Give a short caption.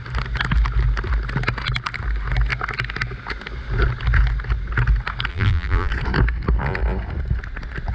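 A small dive boat's outboard engine runs with a steady low rumble. Wind buffets the camera's microphone on top of it, giving many sharp crackles and clicks.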